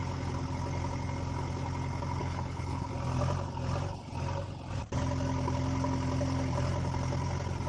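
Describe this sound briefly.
Engine sound, a steady low idling drone.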